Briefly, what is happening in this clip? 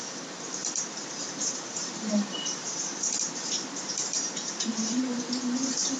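Irregular computer mouse and keyboard clicks, about a dozen short sharp ticks, with a faint voice murmuring in the background.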